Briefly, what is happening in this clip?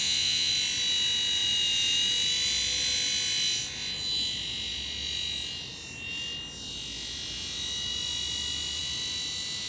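Helimax Black Hawk, a small electric radio-controlled scale helicopter, in flight: its motor and rotors give a steady high-pitched whine whose pitch wavers and shifts as it moves around.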